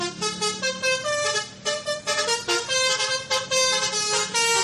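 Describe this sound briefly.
A multi-tone horn plays a quick tune of changing notes over a steady low drone.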